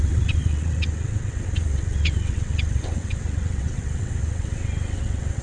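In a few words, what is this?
tractor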